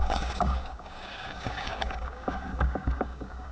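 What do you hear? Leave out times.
Leaves and branches of bankside brush brushing and scraping against a stern-mounted camera and canoe, with irregular sharp clicks and rustles.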